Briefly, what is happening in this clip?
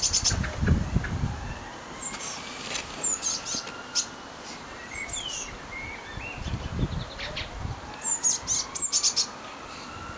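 Blue tits calling, with short high chirps in quick runs throughout.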